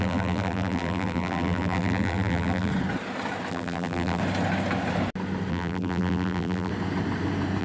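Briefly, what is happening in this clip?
Kubota DC-70 Plus combine harvester's diesel engine running steadily under load while it cuts rice, a low hum with dense mechanical noise over it; the engine note shifts abruptly a few times.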